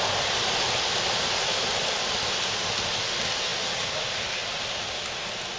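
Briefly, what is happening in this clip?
O scale model trains rolling on three-rail track, a steady rushing rumble of wheels and motors that fades slowly as the trains move away.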